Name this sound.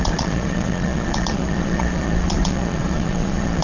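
computer clicks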